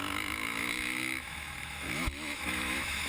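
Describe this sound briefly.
Motocross bike engine heard from the bike-mounted camera, revving up and down again and again as the rider accelerates and shifts around the dirt track.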